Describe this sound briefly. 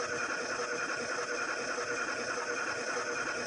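A steam-locomotive sound decoder plays through a Hornby A4 model's small speaker: a fast, steady run of exhaust beats and steam hiss.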